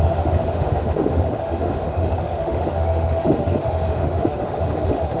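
A boat's engine idling steadily: a constant low hum with a steady higher whine above it.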